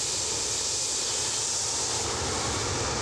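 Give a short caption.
Boeing 757-200 airliner on its take-off roll, its twin jet engines at take-off thrust.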